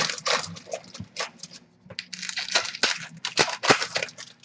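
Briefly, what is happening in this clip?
Baseball card pack wrappers being torn open and crinkled, with cards being handled, in quick irregular bursts broken by short pauses.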